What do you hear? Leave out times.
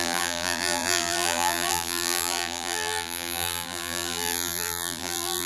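Several 1/8-scale nitro RC buggies racing, their small two-stroke glow engines overlapping as each one revs up and drops off again through the corners.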